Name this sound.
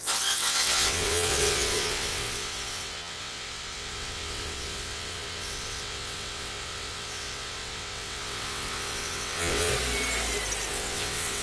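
car exhaust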